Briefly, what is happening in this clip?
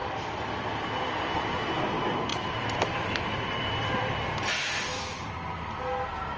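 Fire apparatus diesel engine running steadily.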